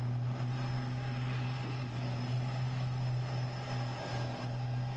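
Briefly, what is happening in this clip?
Heavy tracked armoured vehicle's engine running: a loud, steady deep drone with a fainter high whine held above it.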